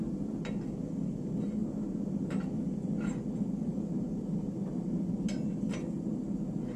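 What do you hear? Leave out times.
Gas forge burner running with a steady low rushing noise, with about eight light metallic clinks as the steel cleaver blade and tongs touch the forge mouth and the steel table.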